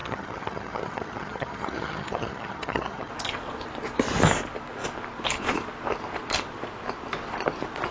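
Close-miked eating sounds: a spoonful of rice is scooped from a king crab shell and chewed, with wet mouth clicks and soft crunching. There is one louder noisy sound about four seconds in.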